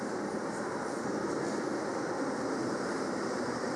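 Tram arriving in an underground station, its wheels and running gear making a steady rumble on the rails.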